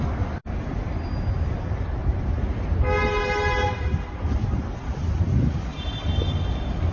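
Steady low rumble of city street traffic and wind on the microphone, with a car horn honking once for about a second midway. All sound drops out for an instant just after the start.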